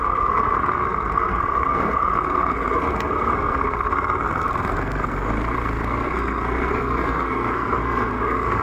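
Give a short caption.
KTM EXC enduro dirt bike's engine running on a trail ride, heard from a phone mounted on the bike.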